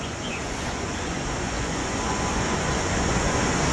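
Steady rushing, rumbling outdoor noise with no speech, growing slowly louder.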